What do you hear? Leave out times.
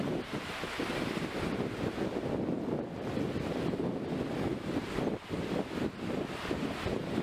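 Wind buffeting the microphone over small waves washing onto the shore: a steady rushing that swells in gusts.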